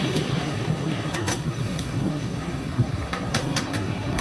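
Steady street traffic rumble. Over it come several sharp metallic clinks, a steel mug knocking against a flat iron griddle, about one and a half seconds in and again in a quick cluster near the end.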